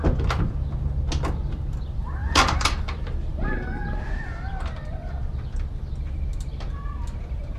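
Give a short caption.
Metal clicks and knocks as a disc-brake booster is handled and fitted against a truck's sheet-metal firewall.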